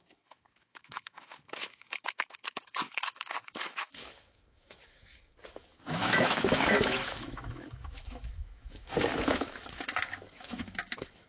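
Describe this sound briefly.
A small shovel scraping and digging through dry soil and powder in a large round mixing basin, with crunching scrapes and knocks against the basin.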